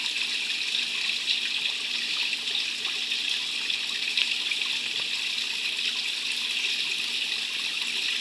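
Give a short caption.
Koi pond water trickling steadily.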